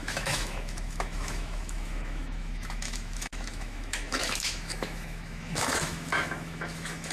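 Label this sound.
footsteps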